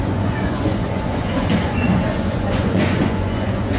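Shop-floor background noise: a steady low hum with two short knocks, the second louder, about three seconds in, and a couple of faint short high beeps.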